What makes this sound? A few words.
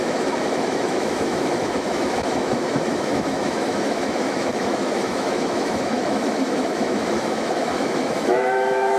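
steam train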